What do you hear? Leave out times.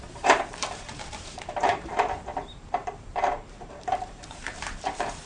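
Irregular clattering and clinking of small hard objects being handled, a quick run of sharp knocks of varying loudness.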